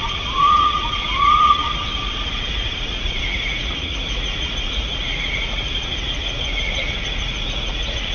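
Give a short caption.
Outdoor woodland ambience of birds and insects.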